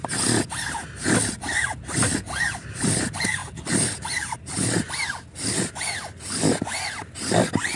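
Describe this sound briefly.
Wooden spindle of a spring-pole sapling bow drill turning back and forth in a wooden hearth board.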